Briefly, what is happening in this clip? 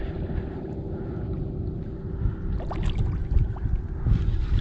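Wind buffeting the microphone and water against a kayak hull, under a steady low hum.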